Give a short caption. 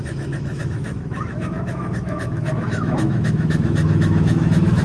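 A corgi panting quickly and steadily close to the microphone, as a dog does to cool off on a hot day.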